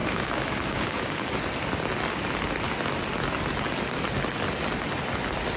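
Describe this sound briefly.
Steady rain falling, with scattered drops ticking sharply on nearby surfaces.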